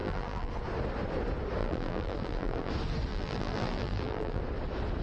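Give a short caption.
Heavy wind buffeting a microphone that is travelling at speed, over a low rumble of road and vehicle noise.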